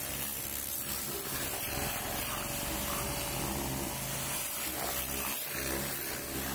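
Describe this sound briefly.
Car-wash pressure washer running: a steady pump-motor hum under the hiss of the high-pressure water jet spraying against the car's wheel and body.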